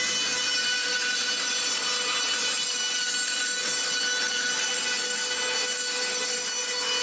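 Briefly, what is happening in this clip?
Bandsaw ripping a long OSB board: the saw runs with a low hum.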